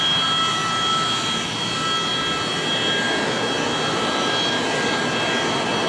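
Steady whine of a Boeing 737-200's Pratt & Whitney JT8D turbofan engines: several high, unchanging tones over a rushing noise, with no rise in pitch.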